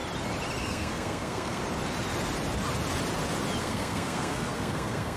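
Sea surf washing steadily onto a sandy beach, an even rushing wash of breaking waves.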